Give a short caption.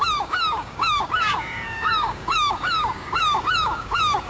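Herring gulls calling.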